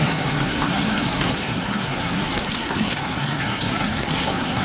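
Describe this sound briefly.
Tempura frying in a deep fryer of hot oil.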